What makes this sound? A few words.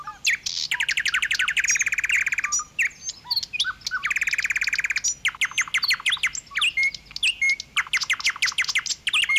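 birds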